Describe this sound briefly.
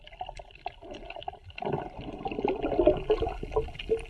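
Muffled sea water sloshing and gurgling in irregular swells.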